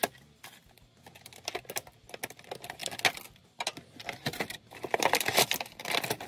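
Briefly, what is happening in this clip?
Clear plastic packaging crinkling and crackling as an action figure is worked out of its plastic tray and bag, a run of irregular sharp clicks and rustles.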